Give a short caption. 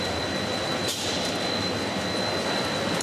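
Machinery of a bugle-chip snack production line running: a loud, steady mechanical noise with a constant high-pitched whine, briefly dipping now and then.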